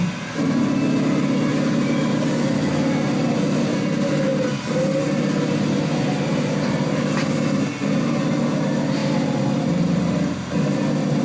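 Omni Turn GT-75 CNC gang tool lathe running, its slides moving the gang tool plate: a steady low motor drone that breaks off and changes pitch every few seconds as moves start and stop. A sharp click sounds about 7.5 seconds in.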